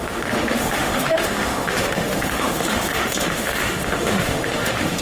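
Rustling and scraping of burlap sacks being handled and pulled open on snow, with scuffing footsteps, under faint background voices.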